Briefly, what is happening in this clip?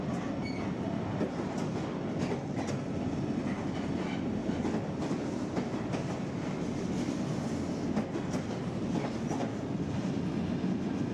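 A container freight train passing.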